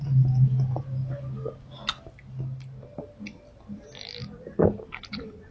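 Close-up eating sounds: mouth clicks and smacks of chewing, with a low steady hum for the first three seconds and a short slurping sip from a bowl about four seconds in.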